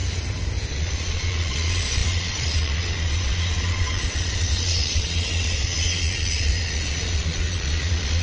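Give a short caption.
Union Pacific double-stack intermodal freight cars rolling steadily past, a continuous low rumble with high-pitched wheel squeal coming and going.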